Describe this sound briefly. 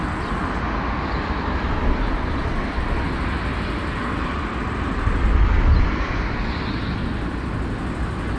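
Jet engines of a four-engine airliner running as it taxis, a steady roar heard from a distance across the airfield.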